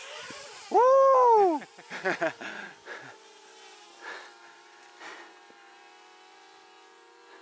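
A man's loud whooping cry, rising and then falling in pitch and lasting under a second, about a second in. It is followed by scattered short sounds, and a faint steady hum of several held tones runs through the second half.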